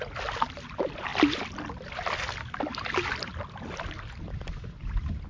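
Double-bladed kayak paddle stroking through calm water, about one stroke a second, each stroke a swish of water with small drips and plops off the blades.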